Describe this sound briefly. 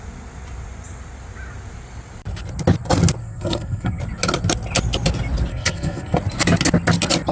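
Irregular metallic clicking and scraping from hand work on rusted locking pliers.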